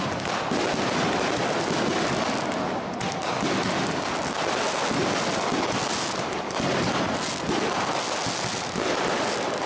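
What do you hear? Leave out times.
Fireworks display: a dense, unbroken barrage of many aerial shells bursting and crackling at once, overlapping bangs with no pause between them.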